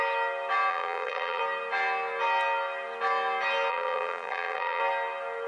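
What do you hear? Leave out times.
Church bells pealing: several bells of different pitch struck one after another at an uneven pace, each ringing on and overlapping the next.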